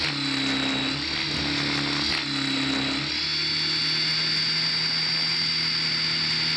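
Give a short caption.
Align T-Rex 600 Pro radio-controlled helicopter heard from on board in flight: a steady high whine over a lower rotor hum.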